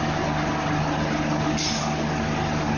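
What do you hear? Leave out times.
A steady mechanical hum with several held low tones fills the room.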